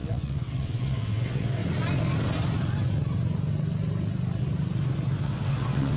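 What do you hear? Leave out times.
A motor engine running with a steady low hum.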